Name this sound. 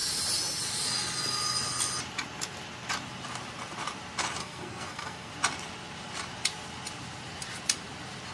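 metal parts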